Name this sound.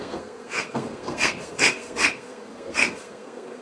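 bee smoker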